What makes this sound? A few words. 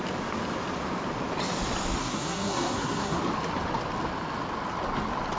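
bus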